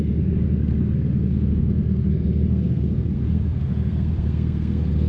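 Several motorcycle engines running steadily, loud and low-pitched.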